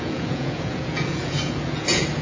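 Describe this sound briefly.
Metal ladle scraping and clinking against a frying pan while spiced oil is scraped out of it into a steel pot. Several short, sharp clinks stand out over a steady low hum.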